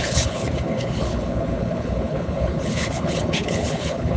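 Hands handling a plastic-wrapped router, with the film and casing rubbing and rustling in a few short scratchy bursts: at the start, about a second in, and again around three seconds in.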